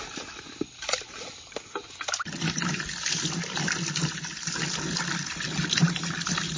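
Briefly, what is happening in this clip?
Water sounds as sweet potatoes are washed by hand in a bucket of water.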